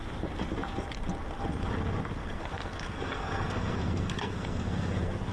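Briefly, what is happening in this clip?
Steady engine hum with crunching and cracking of thin ice as a jon boat is launched off its trailer into the lake.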